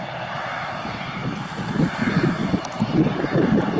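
Twin turboprop engines of an ATR 72 airliner running as it taxis, a steady rumble and hiss with a fluttering low throb that grows louder about halfway through.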